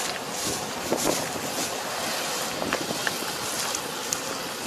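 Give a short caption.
Kubota ER470 four-row combine harvester running steadily.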